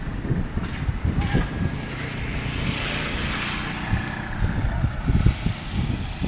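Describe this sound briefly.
A road vehicle passing.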